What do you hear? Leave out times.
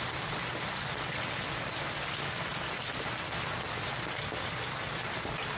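Steady rain pattering, with scattered sharper ticks of single drops.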